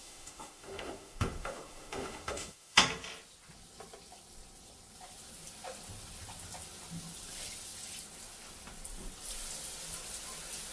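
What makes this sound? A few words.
shower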